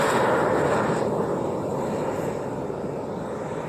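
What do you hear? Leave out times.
Radio-controlled model de Havilland Vampire jet taking off.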